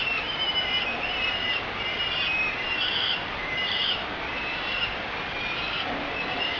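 Peregrine falcon chicks giving faint, high, repeated food-begging calls, several a second, while being fed in the nest.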